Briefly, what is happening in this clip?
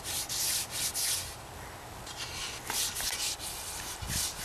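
Bare, oiled hand rubbing boiled linseed oil into a wooden walking stick: a series of short rubbing strokes of skin along the wood.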